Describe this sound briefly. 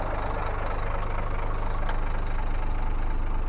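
Scania P340's five-cylinder diesel engine idling steadily, heard from inside the cab, running smoothly.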